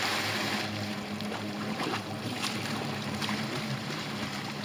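Jet ski engine running at speed, a steady low hum under the hiss of spray and water.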